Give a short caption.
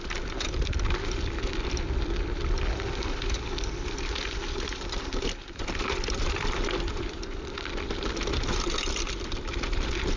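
Mountain bike riding over a dry dirt singletrack: a steady rumble of tyres on the trail, broken by frequent sharp rattles and clacks from the bike jolting over bumps.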